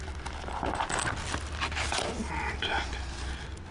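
Handling of a laptop bag: a few sharp clicks and clinks from the metal clip of its carry handle being fastened, about a second in and again about two seconds in, with soft rustling of the bag.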